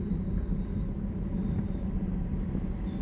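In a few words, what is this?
wind noise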